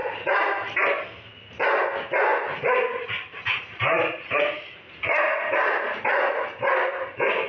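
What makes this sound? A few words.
dog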